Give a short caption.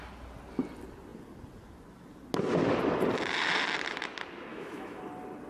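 Consumer firework rockets (Air Raid and Space Mission rockets) launching with a rising whoosh and bursting with sharp bangs that trail off.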